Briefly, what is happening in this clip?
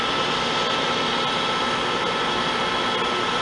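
Pratt & Whitney Model B 12x30 engine lathe starting and running.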